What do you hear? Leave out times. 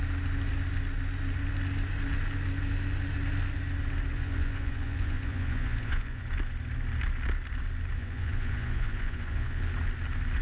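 Yamaha Sidewinder snowmobile's turbocharged three-cylinder four-stroke engine running at a steady trail cruise, heard from on board.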